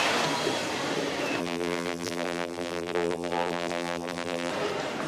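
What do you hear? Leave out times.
Busy airport terminal ambience: indistinct voices of people nearby over a steady crowd hum.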